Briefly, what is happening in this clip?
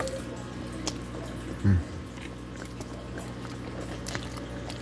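A metal fork scraping and clicking against a foil-lined pizza pan a handful of times, over a steady background hum and hiss.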